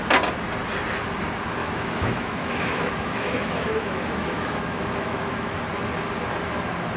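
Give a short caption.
Steady rushing background noise, like street traffic.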